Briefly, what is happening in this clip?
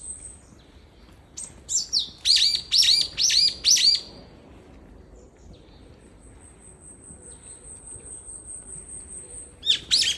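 Brown-eared bulbul calling.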